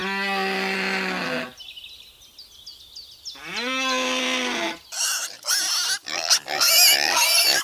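Two long animal calls, each about a second and a half and holding one even pitch, with faint high chirps between them. From about five seconds in comes a rapid jumble of short, shrill, wavering squeals.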